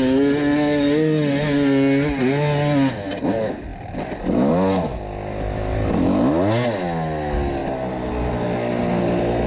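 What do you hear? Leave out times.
Two-stroke enduro dirt bike engine being ridden off-road, revving up and down with the throttle. Its pitch climbs and falls repeatedly.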